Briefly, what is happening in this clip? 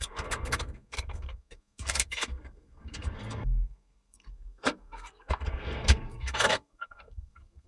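Irregular clicks, knocks and scrapes of computer parts being handled as a desktop PC is reassembled.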